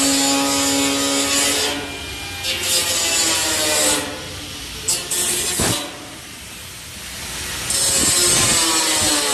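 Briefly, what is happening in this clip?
Compressed-air paint spray gun spraying a motorcycle fuel tank: a loud hissing whistle at a steady pitch that sags slightly and recovers.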